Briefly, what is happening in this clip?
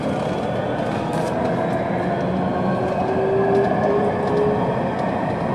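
Barcelona Metro Line 10 train at its terminus.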